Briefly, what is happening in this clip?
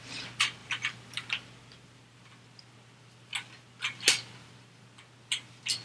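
Metal tripod light stand being handled and unfolded: scattered light clicks and knocks from its legs and sections.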